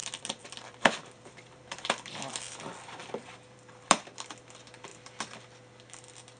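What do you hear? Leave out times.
Scissors snipping and cutting through packing tape and cardboard on a box, with the tape crinkling and tearing: irregular sharp snips and crackles throughout, over a faint steady hum.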